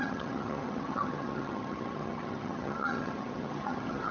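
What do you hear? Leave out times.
Geese honking from the water, short calls repeated at irregular intervals, over a steady low hum.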